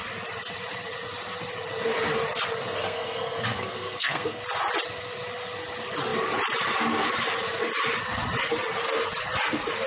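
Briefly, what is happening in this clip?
Workshop vacuum cleaner running steadily with a constant whine, with occasional sharp knocks of tools on the stone worktop.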